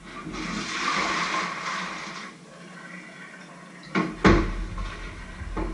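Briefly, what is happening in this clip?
Kitchen work: pots and lids knocking and clattering several times, with a few short spells of running or pouring water.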